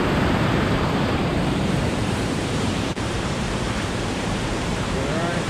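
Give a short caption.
Whitewater creek rapids rushing loudly and steadily around a kayak running the drops, with wind buffeting the microphone.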